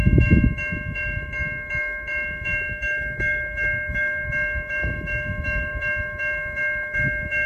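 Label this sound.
locomotive bell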